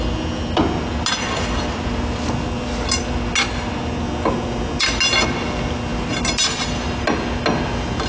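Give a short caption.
Steel pry bar clinking and knocking against the steel brake rigging and slack adjuster of a locomotive truck as it is levered to take up the brake slack.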